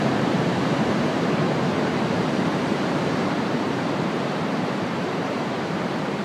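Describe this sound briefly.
Ocean waves breaking on a sandy beach.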